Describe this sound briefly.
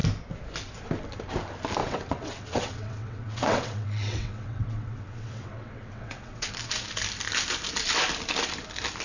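Foil wrappers of trading-card packs crinkling in repeated bursts as the packs are torn open and handled.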